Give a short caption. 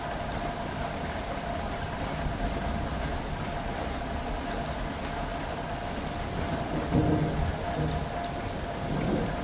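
Steady rain falling, an even hiss over a faint steady hum.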